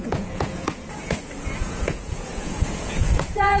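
A stick striking a bamboo winnowing fan, sharp cracks coming quickly at first and then spacing out, about seven in all; the fan is beaten to drive off ghosts. A voice calls out near the end.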